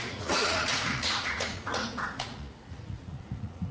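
Handling noise from a gooseneck microphone on a lectern being gripped and adjusted: a sharp click, then a quick run of loud, irregular knocks and taps over about two seconds, dying away for the last second.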